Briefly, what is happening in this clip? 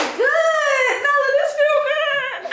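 A woman's high-pitched squeals and wordless cries in a small room.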